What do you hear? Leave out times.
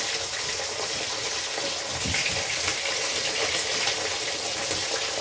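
Vegetable pieces frying in hot oil in a pan, a steady sizzling hiss with small crackles, stirred now and then with a wooden spatula.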